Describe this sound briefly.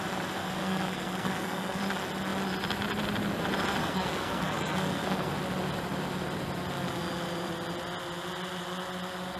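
Hubsan 109 quadcopter's electric motors and propellers buzzing steadily in flight, heard from the onboard camera, the pitch wavering up and down as the throttle changes, louder at a few moments.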